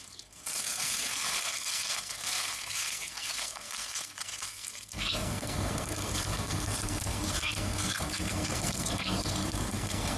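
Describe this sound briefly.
Aluminium foil crinkling as it is crumpled and folded by hand, with chickens clucking in the background.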